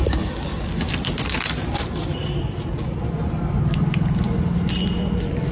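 Clear plastic protection film on a motorcycle fuel tank crackling under fingers as its edge is touched and lifted, with a quick run of sharp crackles about a second in and a few scattered clicks later.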